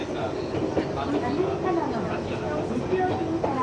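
Electric commuter train running along the track, heard from inside the carriage, with people's voices over it.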